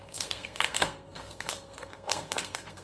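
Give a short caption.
Crinkling of a small packet wrapper handled in the fingers: irregular crackles and clicks.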